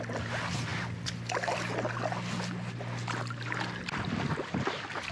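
Paddle strokes and water splashing and slopping against a paddleboard close to the microphone, with a steady low drone that stops about three and a half seconds in.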